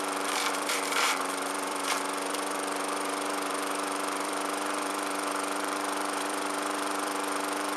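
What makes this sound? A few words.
lawn mower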